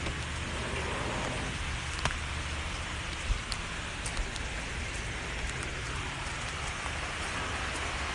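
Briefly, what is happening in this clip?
Steady rain falling outdoors: a continuous even hiss.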